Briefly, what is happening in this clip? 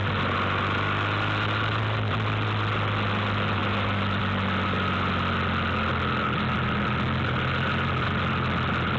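Motorcycle engine running under way, with a steady rush of wind.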